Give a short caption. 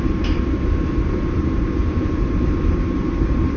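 Computer cooling fan of a freshly assembled mining rig spinning steadily while the machine goes through its power-on self-test: a steady whirring hum with a faint, steady high tone over it.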